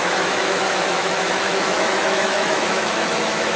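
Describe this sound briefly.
Small quadrotor propellers whirring: a steady, loud hiss with a faint hum whose pitch wavers slightly as the rotors change speed.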